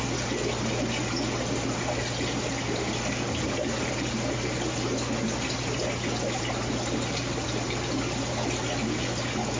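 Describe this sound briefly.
Steady rushing and bubbling of water circulating through a large overflow aquarium, with a steady low hum underneath.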